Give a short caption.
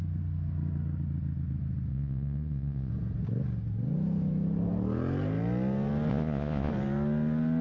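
2015 Yamaha MT-07's parallel-twin engine, de-restricted and breathing through an Akrapovic titanium exhaust, heard from the rider's seat.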